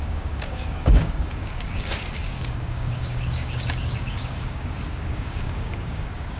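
A single sharp thump about a second in, over a steady high-pitched insect drone, with a few faint bird chirps.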